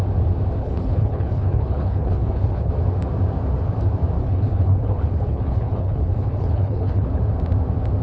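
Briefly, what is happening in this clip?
Steady low road and engine rumble of a car cruising at freeway speed, heard from inside the car.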